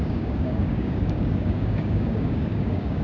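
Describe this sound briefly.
Steady outdoor ambience: a low rumble of wind on the microphone over distant city traffic, with faint far-off voices now and then.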